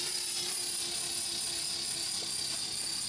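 Electric Belt CP radio-control helicopter in flight: a steady high-pitched whine of its motor and rotors over a lower hum, fading as it flies away.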